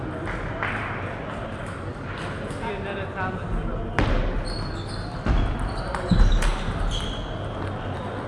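Table tennis rally: the celluloid ball clicks off rubber paddles and the table, with the loudest hits and thuds of footwork between about three and a half and six and a half seconds in, and short squeaks from shoes on the court floor. Chatter carries through the large hall.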